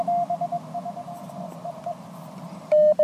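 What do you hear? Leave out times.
Morse code (CW) from a Mountain Topper MTR-3B portable HF transceiver during a contact: a single beep tone keyed on and off in dots and dashes over a faint hiss of band noise.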